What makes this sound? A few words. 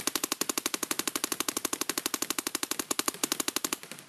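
paintball marker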